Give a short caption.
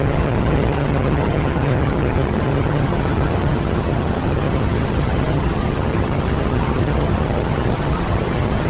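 Steady rush of spring-fed stream water, with wind buffeting the microphone.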